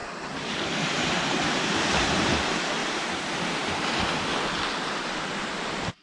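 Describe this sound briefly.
Small waves washing onto a pebble beach, a steady hiss of surf over shingle, with wind on the microphone.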